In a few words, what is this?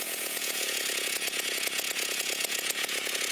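chainsaw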